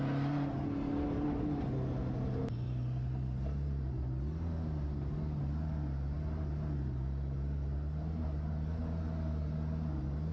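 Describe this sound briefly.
Off-road 4x4 engine running and revving.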